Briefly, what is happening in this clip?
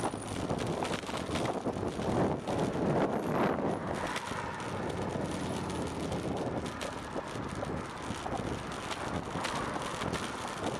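Wind rushing over the microphone of a camera riding on a moving bicycle, with road rumble and small knocks as the bike rolls over the pavement.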